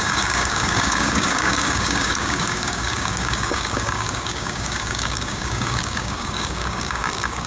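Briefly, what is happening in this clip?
Faulhaber motor driving a brass model steam-locomotive chassis on rolling-road rollers: a faint, steady whir of the motor and gearing with light clicks and rattles from the wheels and coupling rods.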